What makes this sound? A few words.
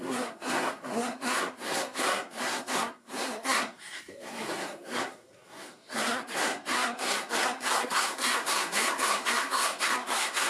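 hand saw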